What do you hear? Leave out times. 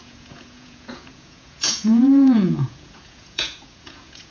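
Close-up eating sounds of crab being eaten by hand: a string of short, sharp wet clicks and smacks from lips and fingers as the meat is sucked off.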